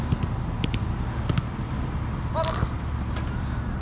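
Wind buffeting the microphone with a steady low rumble, over which soccer balls are struck with sharp thuds, the loudest near the end. A brief shouted call comes about two and a half seconds in.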